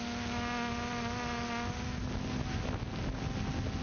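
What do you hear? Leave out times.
Small FPV drone's electric motors and propellers running with a steady hum, heard through its onboard camera with wind buffeting the microphone.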